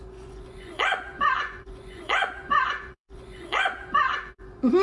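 A dog barking in quick pairs of short barks, three pairs about a second and a half apart, then one more bark near the end.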